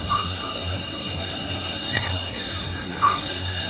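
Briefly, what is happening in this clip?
Night chorus of frogs and insects.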